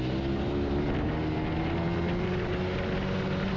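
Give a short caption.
Yamaha Bravo snowmobile's two-stroke engine running at a steady cruising pitch.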